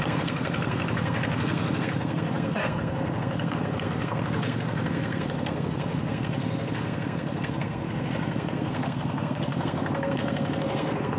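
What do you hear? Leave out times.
Two-wheel walk-behind hand tractor's engine running steadily while ploughing a flooded rice paddy.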